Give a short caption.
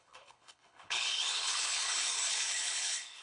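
Power grinder working a steel pipe.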